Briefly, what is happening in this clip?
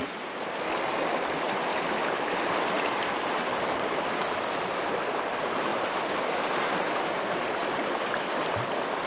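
A shallow, rocky river rushing steadily over its riffles.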